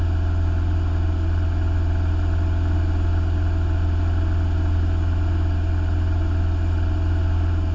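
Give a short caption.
Single-engine propeller aircraft's engine and propeller running steadily in flight, heard from inside the cabin: a loud, constant low hum with steady higher tones above it.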